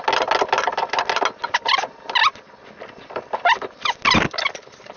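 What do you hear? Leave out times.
Handling and fitting braided steel-covered 8AN oil lines and their AN fittings: a run of sharp metallic clicks and scrapes.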